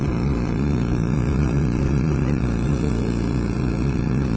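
An engine running steadily at a constant speed, a low, even hum with no changes.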